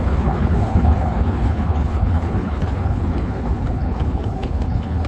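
Steady low outdoor rumble, with a few faint light clicks scattered through it.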